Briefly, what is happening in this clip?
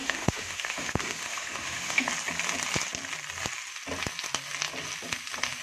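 Chopped onion, curry leaves and green chilli sizzling in hot oil in a nonstick frying pan. A wooden spatula stirring them gives frequent short clicks and taps against the pan.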